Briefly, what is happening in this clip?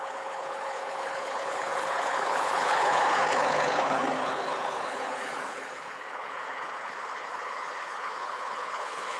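Engines of vintage front-engined double-decker buses approaching and driving past one after another, swelling to three loud pass-bys.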